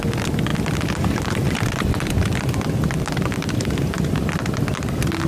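Rain: many small irregular raindrop taps striking the camera and microphone, over a low wind rumble on the microphone.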